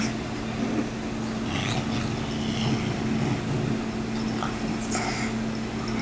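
A very large house cat snorting and snuffling while it eats a slice of deli ham, in short breathy bursts, the clearest about two seconds in and near the end.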